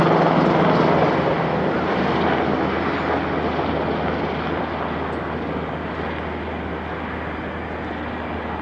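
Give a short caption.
Jet airliner engines running: a steady jet roar over a low hum.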